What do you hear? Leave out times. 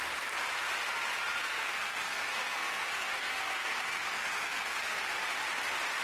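Large concert-hall audience applauding steadily, with a few short calls from the crowd standing out above the clapping.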